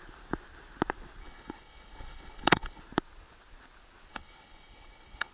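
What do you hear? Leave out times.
A Groenendael Belgian Shepherd running through dry leaf litter, heard from an action camera strapped to its back: a steady low rumble of body movement and wind on the microphone, with the rustle of leaves. Irregular sharp clicks and knocks come through it, about nine in all.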